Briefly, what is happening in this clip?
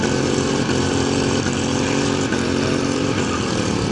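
Sport-bike engines in a large group ride, heard from one of the bikes at speed.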